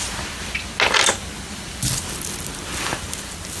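Metal jewelry chains being handled in the fingers: a brief cluster of light clinks and rustles about a second in and a single sharp click at about two seconds, otherwise faint.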